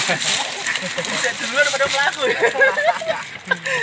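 Indistinct voices of several people talking at once, not close to the microphone.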